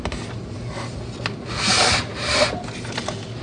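Paper backing of a 120 roll film sliding out through the slot of a LAB-BOX daylight developing tank, a papery rubbing in a few pulls, loudest about halfway through, with faint clicks between. The film is unspooling from the roll into the tank's film cylinder.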